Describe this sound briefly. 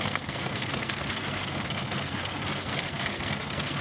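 Focke-Wulf Fw 190's radial piston engine running steadily at idle shortly after start-up, with the propeller turning.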